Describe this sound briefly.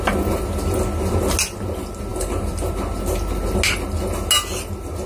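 Chicken wings being stirred into a garlic, ginger and char siu sauce marinade in a bowl, a utensil scraping and clinking against the bowl.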